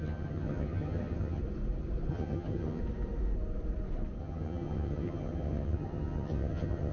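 Steady low rumble of an airliner cabin in flight: engine and airflow noise heard from inside the passenger cabin, with faint steady hum tones above it.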